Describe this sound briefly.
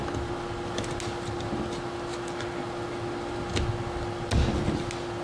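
Scattered small metallic clicks and ticks of a screwdriver and a wrist pin circlip working against a two-stroke piston as the clip is pushed into its groove.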